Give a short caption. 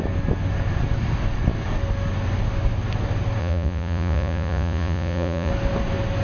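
Low, steady engine hum of a river tour boat passing close by, mixed with wind rumbling on the microphone.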